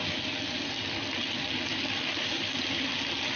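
Water spinach sizzling as it stir-fries in a hot pan with its spice paste: a steady, even hiss, wet-sounding from the water the freshly washed greens give off.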